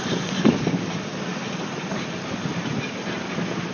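Narrow-gauge train cars rolling on the rails: a steady rumble with wheels clicking over the rail joints, and one louder clack just under a second in.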